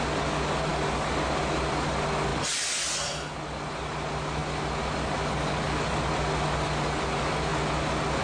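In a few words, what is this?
diesel railcar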